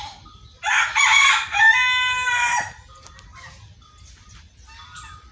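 A rooster crows once, about half a second in, for about two seconds: a harsh rasping start, then a held, clearer note that cuts off. Just before it, a goat's wavering bleat trails off.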